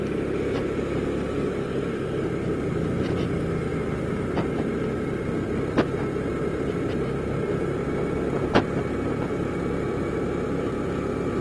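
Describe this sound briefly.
Kymco Super 8 150 scooter's single-cylinder four-stroke engine running steadily while riding at an even speed, with road noise. A few short sharp clicks come through.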